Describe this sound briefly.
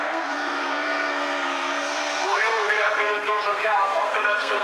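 Rallycross car engine revving hard and changing gear, its pitch rising and falling over and over, with some tyre squeal.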